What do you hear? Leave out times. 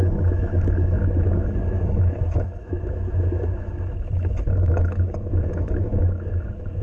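Mountain bike riding fast on a dirt woodland trail: a steady heavy rumble of wind buffeting the microphone and tyres on the ground, with scattered clicks and rattles from the bike over the bumps.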